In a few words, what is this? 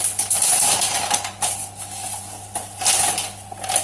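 sachet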